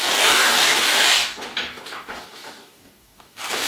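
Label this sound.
paper cutting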